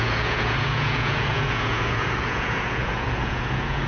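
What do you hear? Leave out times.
Road traffic on a wide multi-lane road: the steady sound of passing cars and vans.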